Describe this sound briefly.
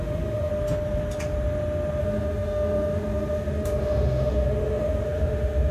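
Electric freight locomotive running along the line, heard from the cab: a steady whine of several held tones over a low rumble.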